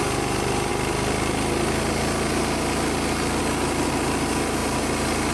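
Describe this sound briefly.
Wood-Mizer LT35 hydraulic portable bandsaw mill running on its 25 hp gas engine, the band blade sawing a dead ash log.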